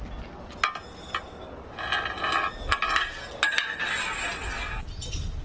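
Metal cleaning rod and bore brush being worked through an M1 Abrams tank's 120 mm smoothbore gun barrel to scrub out carbon: a few sharp metallic clicks, then stretches of high-pitched metallic squeaking and scraping.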